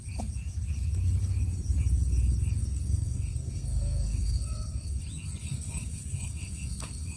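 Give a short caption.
A steady, pulsing chorus of insects, cricket-like, runs through.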